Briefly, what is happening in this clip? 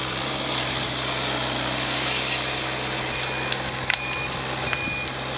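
Yanmar ViO mini hydraulic excavator's diesel engine running steadily under load.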